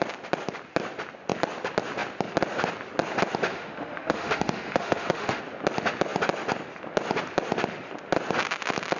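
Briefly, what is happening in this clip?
Multishot compound firework cake firing continuously: a dense, unbroken run of shots and aerial bursts.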